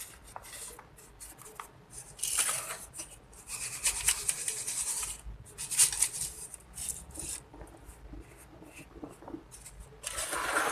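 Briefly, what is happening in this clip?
Powdery sand-and-cement mix crumbled by hand and sifted through the fingers: repeated stretches of gritty hissing as the grains fall onto the heap.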